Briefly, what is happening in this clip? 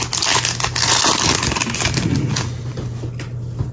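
A foil trading-card pack wrapper being torn open and crinkled.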